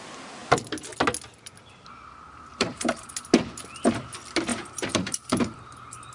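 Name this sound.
dog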